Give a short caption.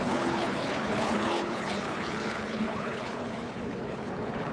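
A field of NASCAR stock cars racing past on the front straight, their V8 engines loud and blending together.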